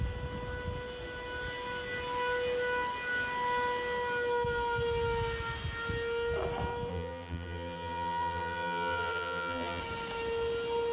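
Twin 2205 brushless drone motors and propellers on a foam flying wing, in flight: a steady droning whine whose pitch wavers slightly up and down. Low rumbles of wind on the microphone sit underneath.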